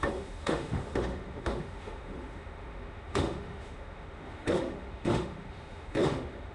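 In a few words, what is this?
flour mill cover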